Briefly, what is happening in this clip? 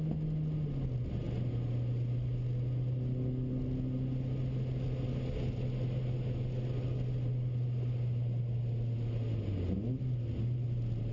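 Toyota Corolla AE93's 20-valve 4A-GE four-cylinder engine heard from inside the cabin, running hard at sustained revs around a circuit. Its note drops and climbs back up a few times as the car is driven through corners.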